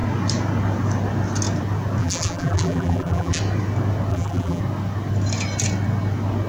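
Handling noise from a plastic action figure and a metal tape measure: a few light clicks and ticks scattered through, the sharpest a little past the middle, over a steady low hum.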